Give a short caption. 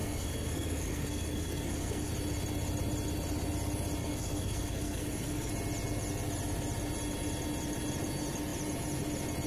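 Helicopter engine and rotor running steadily in flight, heard from inside the cabin.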